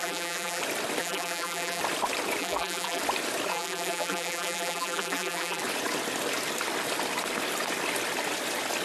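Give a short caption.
Steady trickling, babbling water like a small stream.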